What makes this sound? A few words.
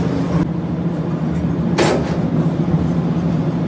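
dishes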